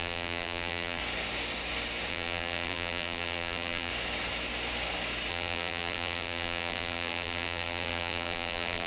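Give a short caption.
Ninja countertop blender running, blending frozen fruit, baby spinach and soy milk into a smoothie.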